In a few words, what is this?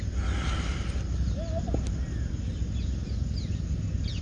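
birds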